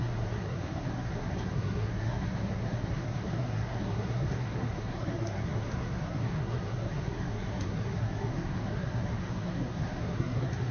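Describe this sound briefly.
Steady flight-deck noise of a Boeing 787-9 on final approach: an even rush of airflow and engine hum.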